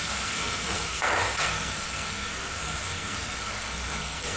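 Chopped vegetables sizzling in a metal saucepan over a gas flame, stirred with a metal ladle that knocks against the pan twice just over a second in.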